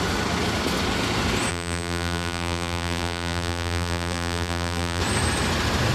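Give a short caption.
Steady, even hum of road traffic, with cars idling at the closed crossing.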